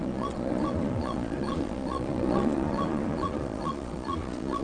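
Short high chirps repeat evenly, a little over twice a second, over a steady low rumble.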